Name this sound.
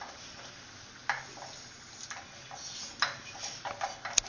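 metal fittings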